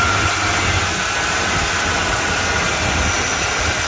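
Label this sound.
truck engine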